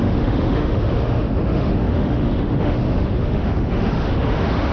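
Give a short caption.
Dirt bike engine running under throttle, heard from the rider's helmet, with its tone rising and falling as the throttle changes, over a steady rush of wind and tyre noise.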